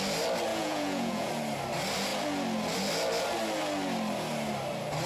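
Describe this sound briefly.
Acura Vigor's G25A inline-five engine revved through a small generic muffler, heard from behind the tailpipe. After a brief idle it gives two separate revs.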